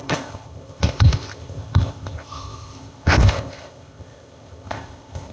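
Several sharp knocks and taps, the loudest a heavier thump just before three and a half seconds in, over a faint low hum.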